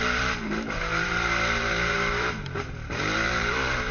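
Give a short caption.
Can-Am race quad's engine at racing pace, revving hard and repeatedly rising and falling in pitch through throttle changes and gear shifts, with clatter from the machine over rough ground.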